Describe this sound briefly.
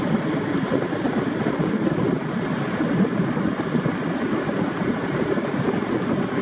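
Steady engine and road noise of a moving vehicle, heard from on board, with wind buffeting the microphone.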